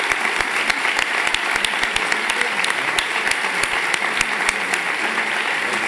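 A large audience applauding: dense, steady clapping from many hands.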